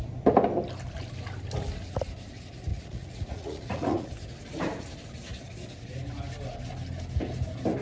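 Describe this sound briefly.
Workshop handling of fibreglass helmet shells: several sharp hollow knocks as shells are handled.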